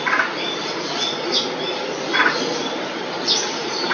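Small birds chirping: a few brief chirps and thin high whistled notes scattered through, over a steady background hiss.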